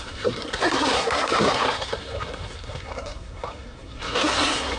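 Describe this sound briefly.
A hooked fish thrashing and splashing at the water's surface as it is brought in close on the line, in two bouts.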